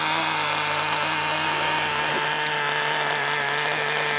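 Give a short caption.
Small two-stroke model-boat engine running with a buzzing note.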